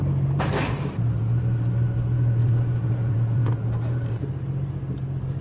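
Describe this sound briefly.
Car engine pulling the car up parking-garage ramps.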